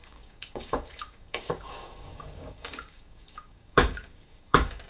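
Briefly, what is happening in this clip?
Wooden spatula stirring thick egusi soup in a pot.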